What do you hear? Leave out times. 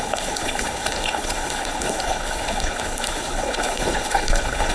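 Underwater ambience picked up by a GoPro inside its waterproof housing: a steady, muffled water hiss with scattered sharp clicks.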